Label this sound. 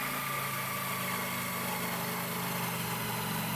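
jigsaw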